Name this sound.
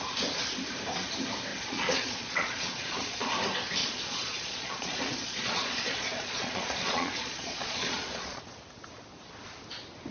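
water tap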